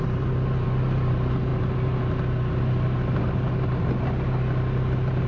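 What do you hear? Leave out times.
Polaris 570 four-wheeler's single-cylinder engine running steadily at an even speed while the ATV is ridden along a trail.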